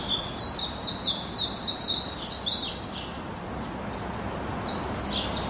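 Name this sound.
bird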